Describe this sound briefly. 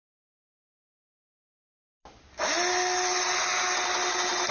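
Bosch cordless drill running at a steady speed while drilling out a stripped screw in the two-stroke's stator plate.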